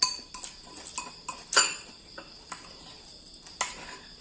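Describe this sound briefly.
A metal spoon scraping and clinking against a ceramic bowl while eating noodle soup.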